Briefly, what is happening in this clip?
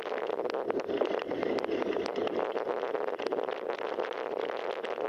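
Bicycle tyres rolling along a dirt trail: a steady rumble with many small irregular crackles and rattles from bumps and grit.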